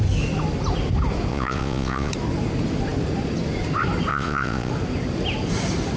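Baby macaque giving short, high squeaking cries, a few scattered calls and then three in quick succession about three and a half seconds in. Two low thumps come near the start.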